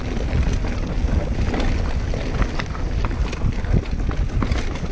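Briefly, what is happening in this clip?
Mountain bike riding fast downhill over dry, rocky dirt: a continuous rumble of tyres and wind on the microphone, broken by frequent irregular knocks and rattles from the bike over bumps.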